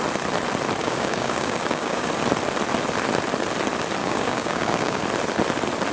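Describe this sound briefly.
Heavy, steady rainfall.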